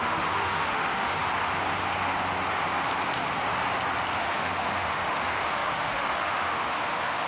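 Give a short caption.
Steady freeway traffic: tyres and engines of many cars blending into one continuous hiss.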